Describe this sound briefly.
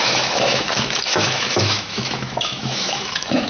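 Close-miked eating sounds of wheat fufu and drawy ogbono soup eaten by hand: wet, sticky squelching from fingers working the swallow in the soup, and chewing, as a busy run of small clicks.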